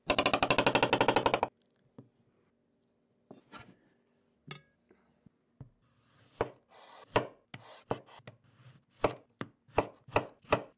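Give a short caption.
Kitchen knife slicing avocado and tomato on a bamboo cutting board, heard as a series of sharp strokes of the blade against the board.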